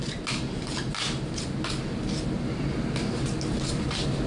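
Pokémon trading cards being flipped through by hand, a short papery flick each time a card is slid off the stack, at irregular intervals of about a second.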